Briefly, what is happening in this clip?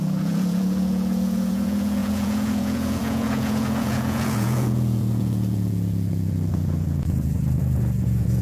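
Dirt bike engine held on the throttle through wheelies.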